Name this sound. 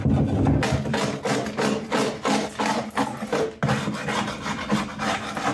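hand tools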